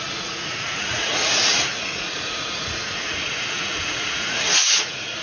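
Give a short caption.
Handheld vacuum cleaner running steadily, its nozzle held against a sleeping person's cheek, a steady rushing noise with a faint motor whine.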